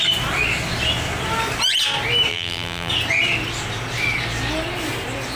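Caged parrots, including a rose-ringed parakeet, chirping repeatedly, with two short, loud squawks, one at the start and one about one and a half seconds in.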